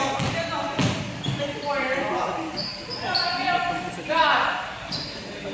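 Basketballs bouncing with irregular thuds on a hardwood gym court, echoing in the large hall, with players' voices mixed in.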